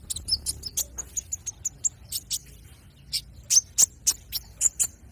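Sunbird (konin) calling: a string of sharp, very high chips and short twittering notes, spaced unevenly.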